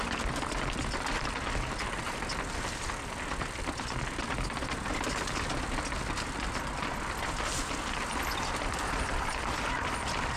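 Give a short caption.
Mountain bike rattling down a rough rocky trail: tyres rolling over rock with many knocks and clatters from the bike, over a steady rush of ride noise.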